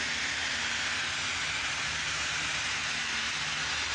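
Southern Pacific 4449, a GS-4 4-8-4 streamlined steam locomotive, standing with steam hissing loudly and steadily over a low rumble, as if breathing while it waits to move.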